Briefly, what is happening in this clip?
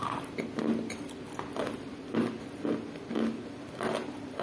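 Sawn chalk coated in clay paste being bitten and chewed. There are a few sharp cracks as the teeth go in.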